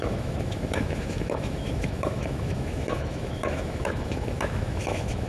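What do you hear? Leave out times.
Pickleball rally.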